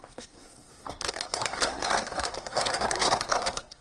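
Thin plastic bag around a clear plastic blister pack crinkling as it is handled, starting about a second in.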